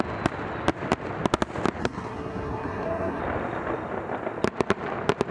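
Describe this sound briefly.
Aerial fireworks in a dense closing barrage.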